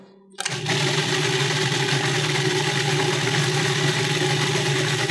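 Food processor motor switching on about half a second in and running steadily, its blade whirring through a thick basil pesto.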